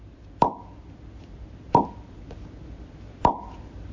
Pop sound
A short popping sound made with my finger in a plastic tube
plop, pop, popping, short